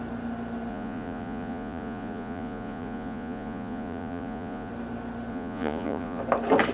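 Playing cards being slid and nudged into line on a board, with a few brief scrapes about five and a half to six and a half seconds in, over a steady background hum.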